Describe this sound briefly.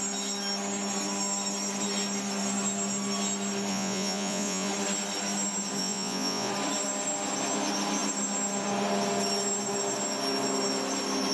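Rhaetian Railway work train of flat wagons loaded with rails rolling slowly on the track, its wheels squealing with steady high tones over a steady low drone.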